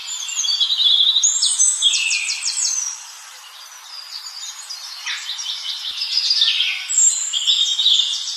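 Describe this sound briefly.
Songbirds singing in long high-pitched phrases of rapid trills and chirps, with quieter gaps between the phrases.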